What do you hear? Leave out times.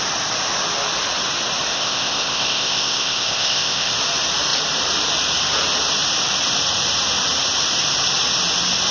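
Steady rushing hiss of water from a small garden waterfall and fog-misting sprays.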